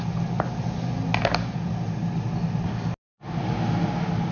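Kitchen knife cutting pork ribs on a plastic cutting board, its blade knocking sharply against the board a few times in the first second and a half, over a steady low hum. The sound drops out completely for a moment about three seconds in, and then the hum goes on.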